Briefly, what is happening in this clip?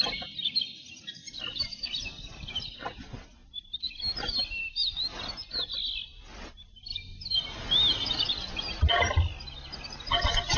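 Small birds chirping over and over in the background, with scattered soft knocks and rustling.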